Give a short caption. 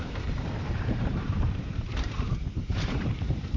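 Mountain bike descending a dry, rocky dirt singletrack: wind buffeting the camera's microphone over tyre noise on dirt and gravel, with scattered clicks and knocks as the bike rattles over rocks.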